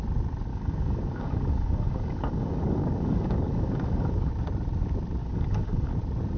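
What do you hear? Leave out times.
Wind buffeting the microphone, a steady low rumble.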